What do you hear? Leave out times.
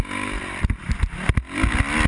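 Dirt bike engine revving up and down as it rides a motocross track, heard through heavy wind buffeting and knocks on the mounted camera's microphone.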